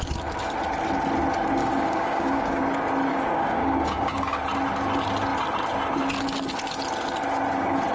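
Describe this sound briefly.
Twin-shaft shredder running with a steady motor hum while its steel cutter discs crunch through pineapple scraps and a small plastic bottle.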